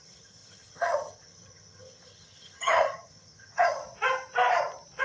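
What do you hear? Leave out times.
Hunting dogs barking repeatedly in irregular bouts of short barks and yelps, over a steady high-pitched insect buzz.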